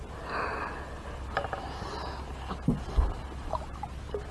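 Two dull knocks a moment apart about three seconds in, from handling on a carpeted bass boat, over a low steady rumble. A light click comes before them, and a few short rising squeaks follow near the end.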